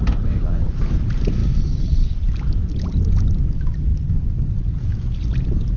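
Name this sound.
fish splashing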